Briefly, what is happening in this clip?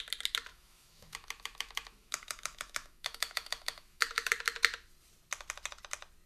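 Fast, continuous typing on a custom mechanical keyboard with lubed, filmed Gateron X linear switches in a full aluminium plate, no foam, and GMK doubleshot ABS keycaps.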